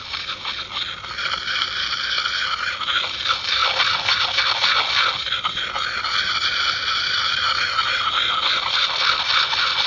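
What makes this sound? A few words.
axe sharpening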